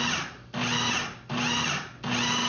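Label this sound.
food processor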